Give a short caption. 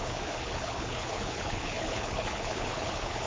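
Water falling down a rock face in thin sheets and streams, splashing onto the rock in a steady, unchanging rush.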